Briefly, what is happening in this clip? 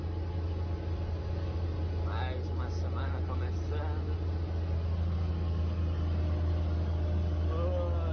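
Truck engine and road noise heard from inside the cab while cruising at highway speed: a loud, steady low drone.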